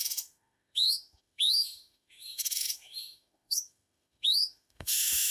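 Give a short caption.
Recorded songs of Indonesian cage songbirds, a masteran tutor mix of cucak cungkok, cililin and kapas tembak (katem). Many short rising whistled notes and quick chip series.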